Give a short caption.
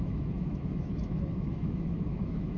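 Steady low cabin rumble of an Airbus A321 taxiing, its engines running at idle, heard from a seat over the wing.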